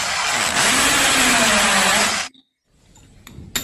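Hand-held electric drill running under load, boring into a ceramic floor tile; it cuts off suddenly a little over halfway through. Near the end, a few light hammer taps on a chisel chipping out the hole.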